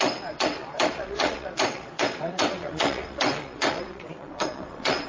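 Hammer striking a chisel against a door to force it open: a steady run of sharp blows, about two and a half a second.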